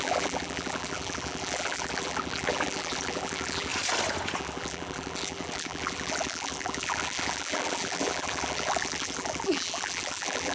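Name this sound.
water splashing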